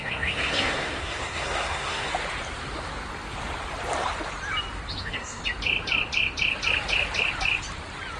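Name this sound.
birds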